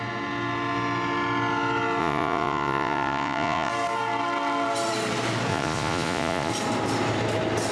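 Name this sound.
train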